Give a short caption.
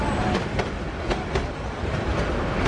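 Passenger train coaches rolling past with a steady rumble, the wheels knocking over the rail joints, often in quick pairs.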